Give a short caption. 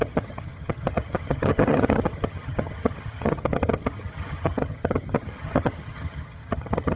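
Aerial fireworks going off in a rapid, unbroken barrage: shells launching and bursting overhead in dense, overlapping bangs and crackles.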